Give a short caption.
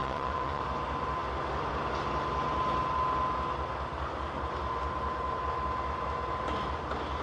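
GE Dash 9 diesel-electric locomotives running past under power, with a steady low engine throb and a steady high tone.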